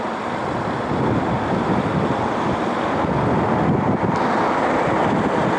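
Street traffic noise mixed with wind buffeting the microphone, a steady rushing that grows gradually louder.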